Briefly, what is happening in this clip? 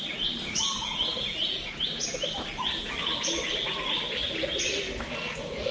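Birds chirping in the trees.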